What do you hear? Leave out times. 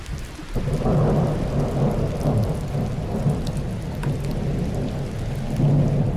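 Thunder rolling over steady rainfall.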